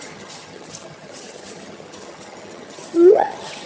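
Miniature poodle puppy giving one short whine that rises in pitch, about three seconds in, after a quiet stretch.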